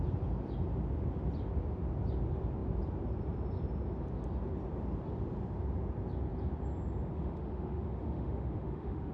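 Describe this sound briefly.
Steady city street traffic: a continuous low rumble of passing cars.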